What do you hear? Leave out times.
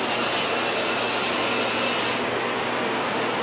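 High-pitched whine of woodworking machinery in a cabinet laminate shop, over a steady hiss of shop noise.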